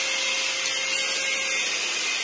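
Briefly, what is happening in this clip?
Electric angle grinder cutting metal pipe: a steady high-pitched whine over a gritty hiss, the pitch wavering slightly as the disc bites.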